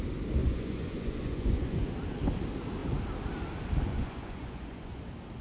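Heavy hurricane-driven surf crashing and washing up the beach, with strong wind buffeting the microphone in irregular gusts.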